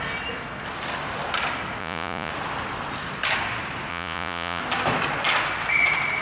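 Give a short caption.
Ice hockey play: skate blades scraping the ice and several sharp cracks of sticks and pucks against the ice and boards.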